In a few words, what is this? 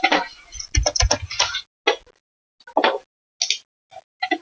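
keyboard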